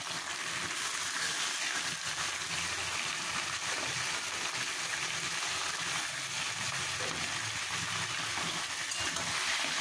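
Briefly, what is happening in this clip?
Raw mutton pieces sizzling in hot mustard oil with fried onions in a kadai, with a steady frying hiss. A metal spatula stirs them, knocking faintly against the pan now and then.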